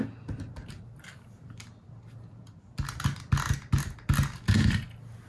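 A handheld adhesive tape runner dragged in several quick strokes over the back of a paper die-cut, each stroke a short crackling zip and the last the loudest, after a moment of light paper handling.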